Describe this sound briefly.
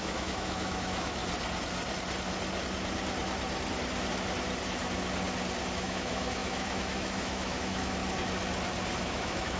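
John Deere 60 two-cylinder tractor engine running under load while it pulls a PTO-driven one-row forage chopper through standing corn. The engine and chopper make a steady, unbroken mechanical din.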